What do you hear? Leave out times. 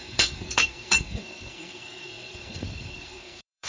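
A hammer forges a red-hot steel chisel on a railway-rail anvil.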